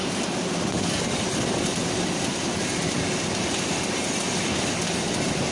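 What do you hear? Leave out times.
Electric arc welding on steel plate: the arc gives a steady crackling hiss, with a few sharp pops scattered through it.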